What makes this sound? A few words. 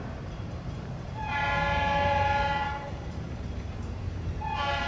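train horn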